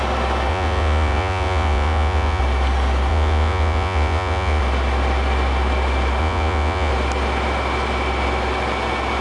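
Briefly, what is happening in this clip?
Heavy diesel engine running steadily: a constant drone with a deep low rumble and a few steady whining tones.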